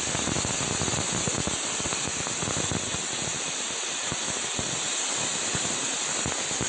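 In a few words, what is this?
water tap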